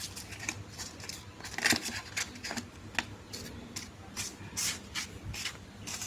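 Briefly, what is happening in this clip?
Paper recharge vouchers being spread and shuffled by hand across a floor: faint, scattered rustles, slides and light flicks of card on card and on the floor.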